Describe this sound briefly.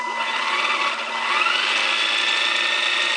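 RC car's RS540 Sport Tuned brushed electric motor and drivetrain, running with no load. A few short throttle blips come first.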